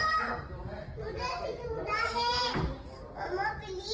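Young children's high-pitched voices: wordless babbling and short, rising and falling calls and squeals.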